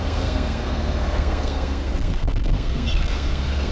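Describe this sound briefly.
Wind rumbling on the microphone, along with road and traffic noise, from a rider moving along a city street on a two-wheeler. It grows steadily louder as speed builds.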